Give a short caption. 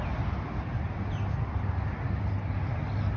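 Steady outdoor road-traffic noise.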